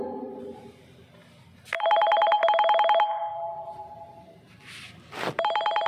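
Phone ringing with a classic telephone-bell ringtone: a fast trill in bursts of about a second and a half, with pauses between. The tail of one ring fades at the start, then come two full rings, with a rustle and knock of handling just before the second.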